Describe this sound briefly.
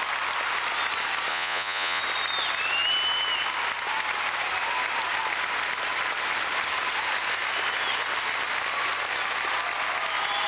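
Audience applauding steadily, with short high cries and whistles rising above the clapping now and then.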